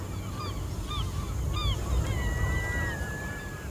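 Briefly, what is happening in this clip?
Birds calling in a salt marsh.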